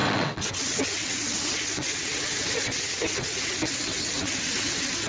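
Small pneumatic right-angle grinder with an abrasive disc sanding laser-cut stainless steel sheet: a steady hiss of air and abrasion that starts about half a second in and cuts off just before the end.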